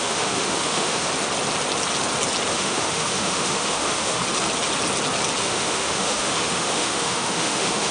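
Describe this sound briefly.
Steady rain.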